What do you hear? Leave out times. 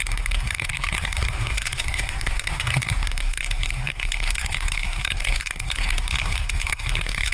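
Harley-Davidson V-twin motorcycle being ridden at road speed in heavy rain: a steady low engine rumble under constant wind noise and the hiss of a wet road, with raindrops hitting the camera as many small clicks.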